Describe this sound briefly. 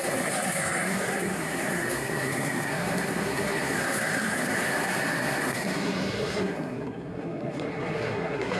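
Scania single-deck bus with Wright Solar body, heard from a seat inside while it drives: engine and drivetrain running.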